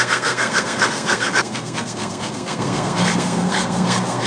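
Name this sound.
ballpoint pen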